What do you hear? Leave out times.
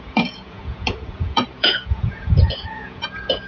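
Metal spoon and fork clinking and scraping against a ceramic plate of rice while eating: about a dozen sharp, irregular clicks, a few ringing briefly, with soft low thumps between them.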